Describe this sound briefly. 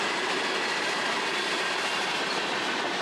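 Freight cars of a long Florida East Coast Railway freight train rolling past, steel wheels running on the rails in a steady rumble.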